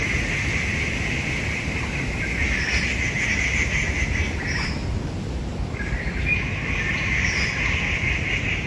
110台灣台北市信義區松山路678-1號 - 林下烏聲
林下烏聲